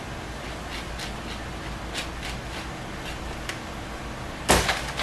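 Lemon being rubbed over a handheld grater to zest it: faint, irregular scraping strokes, then a sudden louder knock or clatter near the end.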